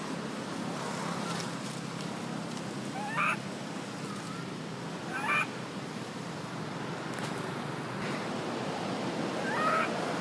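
Macaque calls: three short, rising squealing cries, two a couple of seconds apart and a third near the end, over a steady background hiss.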